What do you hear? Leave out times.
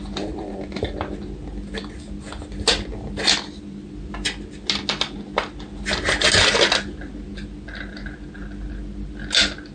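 Small plastic kit parts being handled: scattered light clicks and scrapes as press clips are pushed into a plastic truck floor pan.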